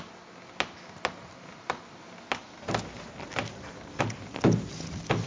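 Soundtrack of a demo film played over a hall's sound system: sharp clicks like finger snaps, evenly spaced a little under two a second, joined about halfway by low thuds in the same beat.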